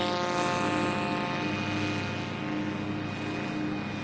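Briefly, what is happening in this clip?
Radio-controlled autogyro's motor and propeller passing close overhead.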